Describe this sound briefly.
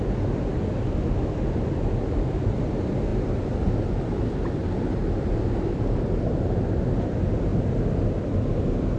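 Fast-flowing mountain stream rushing steadily, a loud, even noise of water weighted toward the low end.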